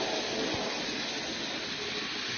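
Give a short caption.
Forty-year-old N scale model train, an electric locomotive with passenger coaches, running along the track: a steady, faint hissing whir of its small motor and wheels.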